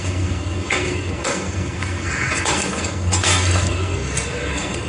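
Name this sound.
steel plate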